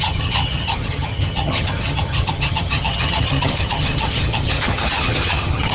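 Small papillon dog panting quickly and steadily, faint and close.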